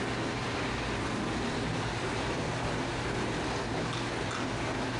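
Dishwasher running: a steady hum under an even rush of wash noise. A single short click about four and a half seconds in.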